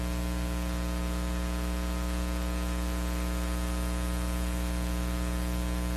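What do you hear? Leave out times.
Steady electrical hum with static hiss, unchanging throughout. This is the noise floor of a silent film transfer, with no sound of the train itself.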